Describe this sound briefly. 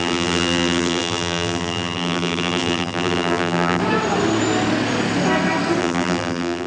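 Street traffic: a motor tricycle, cars and a bus driving past, with horn toots and voices.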